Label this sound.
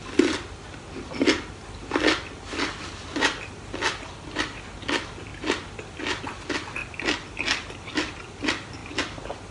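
chewing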